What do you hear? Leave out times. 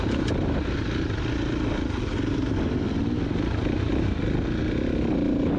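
KTM dirt bike engine under way, its pitch rising and falling continuously as the throttle is worked.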